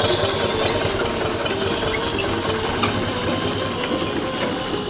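4-inch scale Burrell steam traction engine running as it drives along, with a steady rapid beat.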